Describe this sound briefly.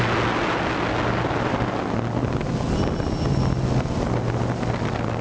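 DJI Phantom quadcopter's motors and propellers buzzing steadily, with wind rushing over the onboard camera's microphone. The propeller hum shifts in pitch a few times as the drone manoeuvres, and the rush of wind swells and fades.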